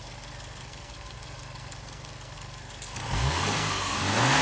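Subaru WRX STI's EJ20 turbocharged flat-four (boxer) engine idling steadily. About three seconds in, the throttle is pressed and the revs climb, then hold high.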